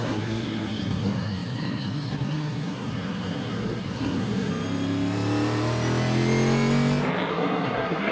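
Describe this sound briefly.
Panoz Esperante GTR-1's 6-litre V8 race engine heard from the cockpit at speed, its pitch rising and falling with the gear changes.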